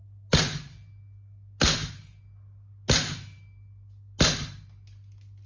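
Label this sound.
airsoft rifle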